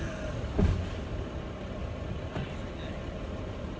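A felled tree trunk hitting the ground: one heavy thud about a second in.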